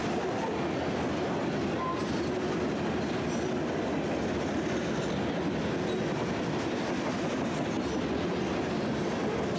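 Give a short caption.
Covered hopper cars of a freight train rolling past close by, their steel wheels running steadily on the rails.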